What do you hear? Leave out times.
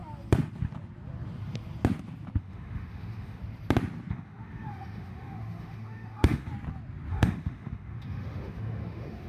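Aerial fireworks display.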